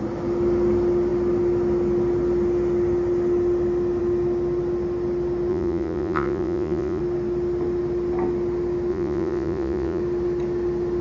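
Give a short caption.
Felder sliding table saw running with its dust extraction, a steady hum.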